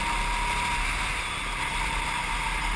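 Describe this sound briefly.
Go-kart engine running at speed, heard from a camera riding on the kart.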